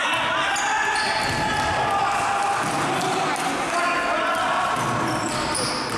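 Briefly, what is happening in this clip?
Live basketball play: the ball bouncing on the court, sneakers squeaking as players run and cut, and players' voices calling out.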